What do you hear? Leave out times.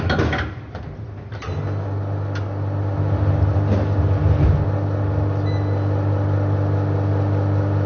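Knocks and clatter of items being handled behind a café counter.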